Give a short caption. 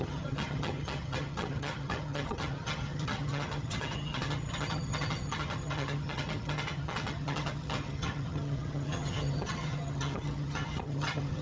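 Butcher's cleaver chopping mutton on a round wooden chopping block: many quick, sharp chops one after another, over a steady low rumble.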